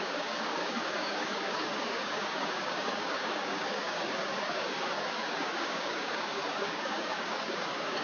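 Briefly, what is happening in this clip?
Mountain stream running over small rocky cascades: a steady rush of water.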